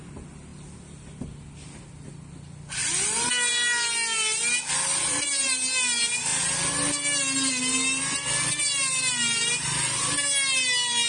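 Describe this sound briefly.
Handheld electric planer running and shaving a wooden board, its motor whine dipping in pitch each time the blades bite into the wood and recovering between strokes, over a constant high hiss.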